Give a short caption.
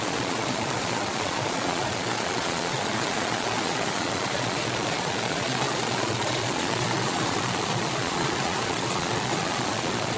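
Small river rushing, a steady, even flow of water noise.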